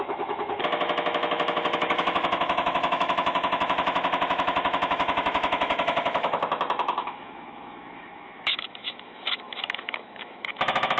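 Hotpoint washing machine on a fast spin, the drum knocking loudly in a rapid, even rhythm. It eases off to a lower level with a few clicks for a few seconds near the end, then the loud knocking returns. The knock on spin turns out to be the sign of failed drum bearings.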